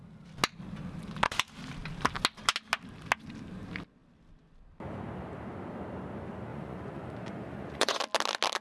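Car tyre rolling over a row of laundry detergent pods, which burst with a string of sharp pops and cracks. After a pause and a few seconds of steady noise, the tyre starts crushing a pile of paintballs about eight seconds in, a dense rapid run of cracks.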